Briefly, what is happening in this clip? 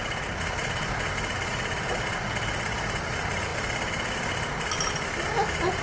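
Steady whir of a standing electric fan.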